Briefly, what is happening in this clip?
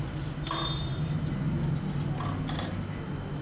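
Kitchen knife cutting raw potatoes by hand over a steel plate.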